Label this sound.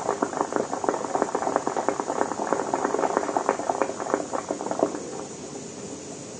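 applause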